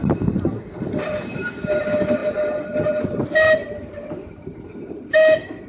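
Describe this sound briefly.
Open-air 1934 English Electric Blackpool tram running on rails.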